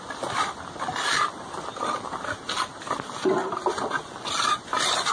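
Footsteps scuffing and crunching on gritty dirt, in an irregular run of short knocks and scrapes, with a sharper knock a little past halfway.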